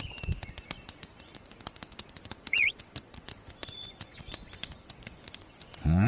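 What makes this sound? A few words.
cow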